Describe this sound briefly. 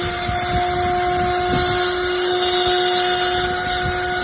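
CNC router spindle routing a star outline into a wooden cylinder turned on the rotary axis: a steady whine with a constant rough cutting noise from the bit in the wood.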